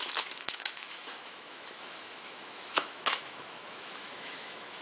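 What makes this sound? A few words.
card pack wrapper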